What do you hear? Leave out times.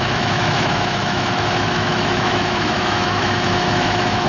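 Tractor-driven forestry mulcher milling standing poplars and brush into the soil: the tractor engine running under steady load and the toothed rotor grinding wood and earth, a loud continuous grinding with a steady whine over it.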